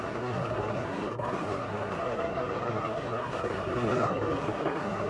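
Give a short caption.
A wooden-bodied Bradfield electric motor car of the old Sydney suburban trains running along the line. It makes steady running noise with a constant whine, and a few sharp clicks from the wheels.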